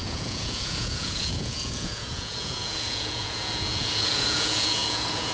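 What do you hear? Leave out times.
Radio-controlled drift car running on car-park asphalt: a steady high electric whine over a low uneven rumble.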